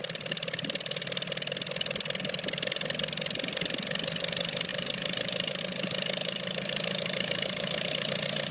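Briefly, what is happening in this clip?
Original Curtiss OX-5 water-cooled V8 aero engine running steadily on a test stand.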